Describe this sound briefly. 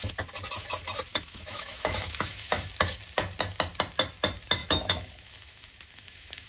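Pounded curry paste sizzling as it fries in oil in a wok over medium heat, with a metal spatula repeatedly scraping and clacking against the wok as it is stirred.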